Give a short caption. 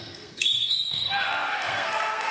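Basketball game sounds in a gymnasium: the ball bouncing on the hardwood floor amid players' voices calling out, echoing in the large hall.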